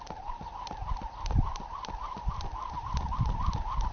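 Skipping rope slapping the asphalt in a steady rhythm, about three to four strokes a second, as sneakers land lightly with each jump. A faint steady whine runs underneath.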